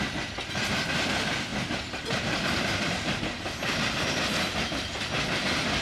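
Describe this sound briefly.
Loaded coal hopper cars of a freight train rolling past at close range: a steady heavy rumble with the wheels clacking over rail joints in a repeating clickety-clack.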